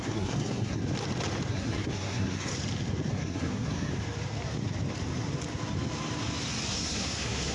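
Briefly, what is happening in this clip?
Motorcycle engine running while riding, its note rising and falling a little with the throttle, under steady wind and road rumble.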